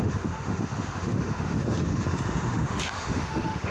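Wind buffeting and handling rumble on a handheld phone microphone carried while walking, a ragged low rumble with a few faint clicks.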